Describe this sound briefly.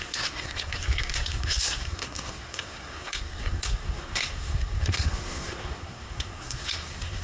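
Travel tripod being set up: a run of sharp clicks and light clatter as the leg locks are worked and the legs are unfolded and extended.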